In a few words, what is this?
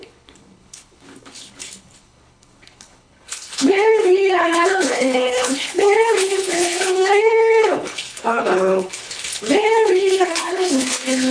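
singing voice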